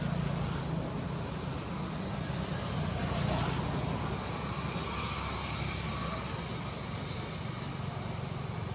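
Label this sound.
background hum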